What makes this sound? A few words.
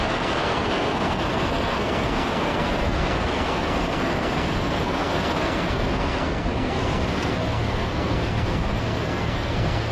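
backup alarm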